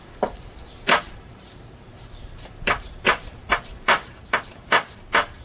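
Hand ratchet and socket clicking as large bolts are tightened: two separate clicks, then an even run of sharp clicks about two and a half a second, the loudest near the middle of that run.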